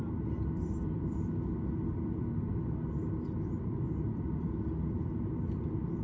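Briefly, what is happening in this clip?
Steady low drone inside the cabin of a Boeing 737-900 standing still with its engines at idle and the air-conditioning running, with a few steady hums over it.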